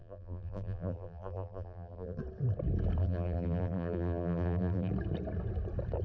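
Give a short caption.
Scuba diver breathing through an open-circuit regulator underwater, slow and even.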